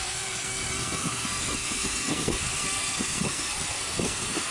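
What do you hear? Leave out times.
DJI Mavic Mini drone's propellers buzzing steadily in flight, a whine of several tones that drift slightly in pitch. Gusts of wind knock on the microphone.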